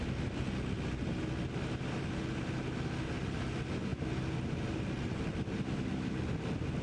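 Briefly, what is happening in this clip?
Piper J-3 Cub's engine running throttled back on a landing approach, heard from inside the open cockpit with wind rushing past.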